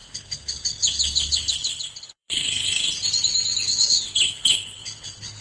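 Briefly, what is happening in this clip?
A looped recording of birdsong, bright chirps and trills.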